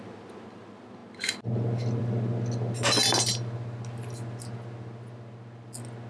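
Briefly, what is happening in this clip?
Metal parts and a PVC pipe mold clinking, knocking and scraping as a cast urethane roller is worked free by hand.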